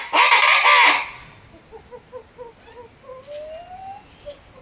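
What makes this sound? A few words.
chachalaca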